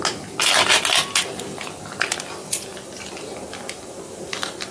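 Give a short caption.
Plastic soy-sauce sachet crinkling as it is handled and opened.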